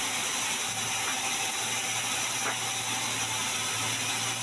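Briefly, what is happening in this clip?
Large vertical band saw of a sawmill running steadily between cuts, giving a constant high-pitched hiss.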